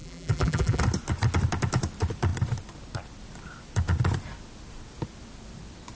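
Typing on a computer keyboard: a quick run of keystrokes for about two seconds, then a single harder key press about four seconds in, followed by a few faint clicks.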